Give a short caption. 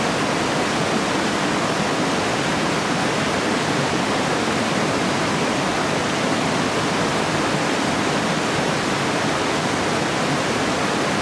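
Stream water pouring over a rock ledge in a small waterfall: a steady, even rush of falling water that does not change.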